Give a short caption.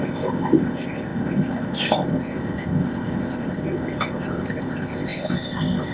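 Snails in sauce bubbling and sizzling in a wok over a steady hiss, with irregular pops and a metal spatula clinking and scraping against the wok.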